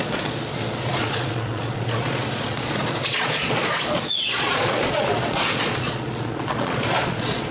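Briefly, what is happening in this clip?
Printer packaging being handled: plastic and cardboard rustling and crinkling.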